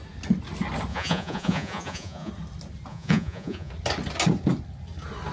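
A person turning over on a padded chiropractic table: clothing and padding rustling, with a few sharp knocks and bumps, the loudest three between about three and four and a half seconds in.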